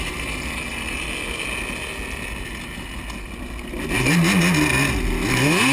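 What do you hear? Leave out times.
Yamaha Banshee's two-stroke twin engine accelerating hard through the gears, its pitch climbing and dropping at each shift, with wind rushing past.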